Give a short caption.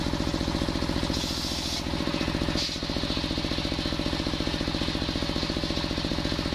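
Engine-driven circular saw bench running steadily while ripping coconut wood lengthwise, its high cutting hiss swelling several times as the plank is fed into the blade.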